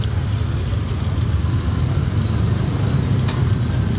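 Motorbike traffic passing on a street: a steady low engine rumble with a few faint clicks.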